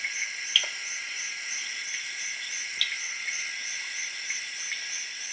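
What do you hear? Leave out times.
Night chorus of tropical rainforest insects: several steady, high-pitched trills, one of them a fast pulsing buzz.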